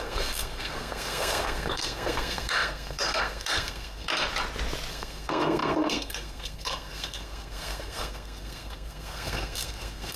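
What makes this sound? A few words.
hand tools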